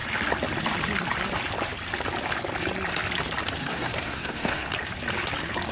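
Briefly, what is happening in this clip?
Shallow water pouring and trickling through a gap in a mud dam into a woven bamboo basket.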